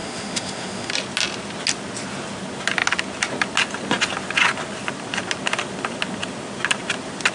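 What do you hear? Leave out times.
Scattered small metallic clicks and taps of a small screwdriver and screws as the screws are taken out of a slim optical drive and its bracket.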